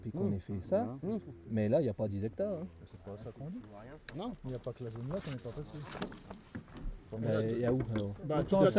Debrief Martelage - Réserve Naturelle du Grand Ventron, Cornimont, France